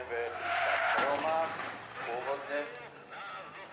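A voice talking, with a faint steady low engine hum underneath and a brief noisy flare about a second in.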